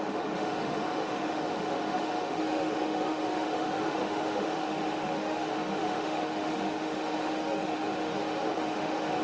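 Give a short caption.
Steady hum and roar of a commercial gas wok range and its fan, with a pot boiling hard over the flame.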